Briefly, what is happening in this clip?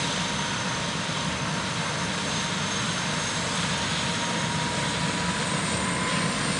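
Airbus H145 helicopter's twin turboshaft engines running as the main rotor spins up on the pad: a steady turbine whine over the rush of the rotor, with thin tones that slowly rise in pitch.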